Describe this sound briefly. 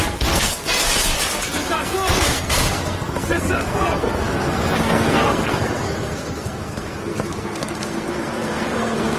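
Pistol shots in a film soundtrack.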